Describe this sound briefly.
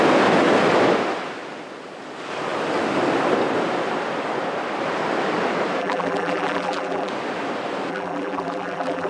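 Small waves breaking and washing up a sandy beach: a steady surf hiss that swells and eases with each wave.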